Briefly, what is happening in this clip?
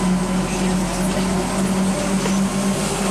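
Electric cart driving on wet asphalt: a steady low hum over an even rushing noise.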